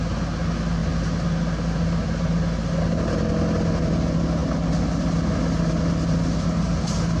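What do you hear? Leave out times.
Diesel engines of heavy trucks and an excavator running steadily.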